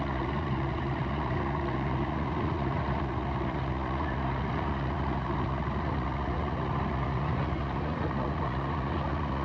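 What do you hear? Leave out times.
Antique farm tractor engine running steadily, an even drone with no revving.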